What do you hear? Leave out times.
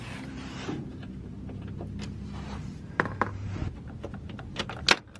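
Scattered clicks and knocks of wrench work on transmission bolts.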